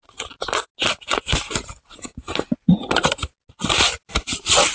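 A red paper hongbao envelope being handled and opened by hand: paper rustling with many small crisp clicks and crinkles, and a longer rustle near the end.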